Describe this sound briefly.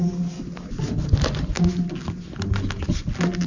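Fox kits calling.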